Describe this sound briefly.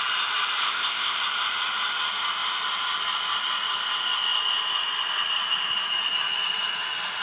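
HO scale model freight cars rolling past on the track.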